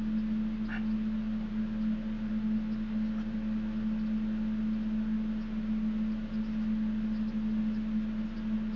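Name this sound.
hum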